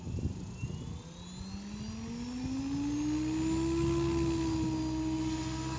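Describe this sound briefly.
Electric RC helicopter, a Goblin 630 with a Scorpion 4035-560kv brushless motor, spooling up.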